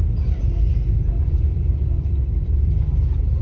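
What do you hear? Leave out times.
Steady low rumble inside a KTM Tebrau Shuttle passenger train carriage as the train moves out of the station.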